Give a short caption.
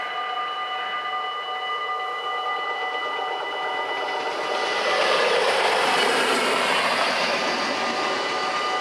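Dutch AKI level-crossing bells ringing continuously. A train comes through at speed.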